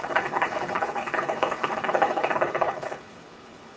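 Hookah water bubbling as smoke is drawn through the hose: a rapid, steady gurgle that stops about three seconds in.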